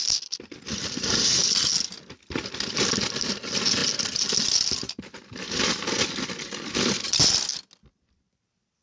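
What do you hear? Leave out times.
Handling noise: the recording device being rubbed and jostled against its microphone, a loud scraping rustle in bursts.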